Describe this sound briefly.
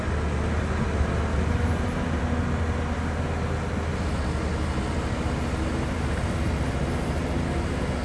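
Heavy diesel earthmoving machinery running, a continuous low engine rumble.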